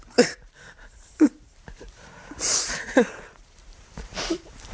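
A young man sobbing: about half a dozen sharp sniffs and gasping breaths, some breaking into short whimpering catches of the voice.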